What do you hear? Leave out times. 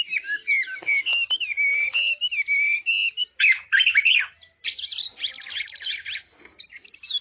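Songbird singing loud, varied whistled phrases that slide up and down in pitch.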